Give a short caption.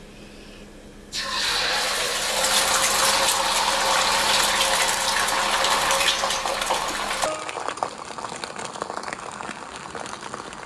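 Beaten egg sizzling in a smoking-hot oiled wok.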